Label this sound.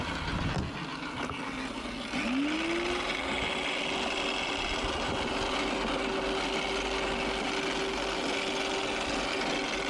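garden shredder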